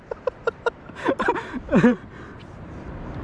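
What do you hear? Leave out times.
A man laughing in a quick run of short 'ha-ha' pulses.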